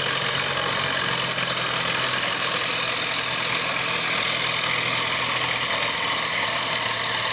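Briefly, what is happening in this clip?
Classic pulling tractor's engine running hard under full load as it drags a weight-transfer sled, a steady engine note that grows louder as it nears.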